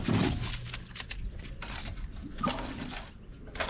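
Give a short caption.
Irregular rustling and crackling as wedged clumps of mown grass and a branch are pulled out from around a compact tractor's axle.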